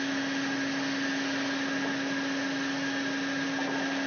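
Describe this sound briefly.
A CNC router's spindle whining steadily as it mills wood, with chip extraction running.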